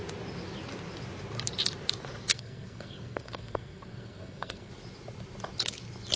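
Sharp metal clicks and knocks from handling the compression gauge hose and snapping its brass quick-connect coupler onto the adapter in the spark plug hole: a few about one and a half seconds in and a cluster near the end, over a steady low hum.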